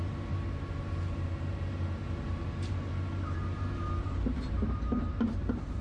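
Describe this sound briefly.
Excavator engine running steadily under digging load, heard from inside the cab, with the hydraulics working the boom and bucket.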